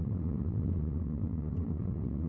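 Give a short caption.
Car interior road noise while driving steadily at speed: a constant low rumble of tyres and engine heard from inside the cabin.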